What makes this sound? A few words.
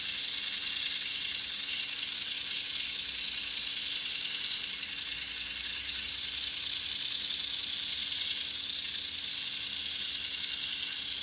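wood lathe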